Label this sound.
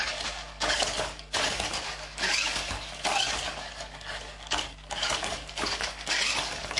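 RC car motor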